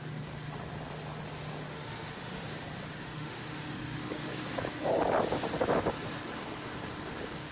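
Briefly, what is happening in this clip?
Small boat's motor running steadily under wind buffeting the microphone and water rushing past the hull.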